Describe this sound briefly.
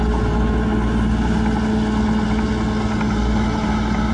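Heavy diesel engine of earthmoving machinery running steadily.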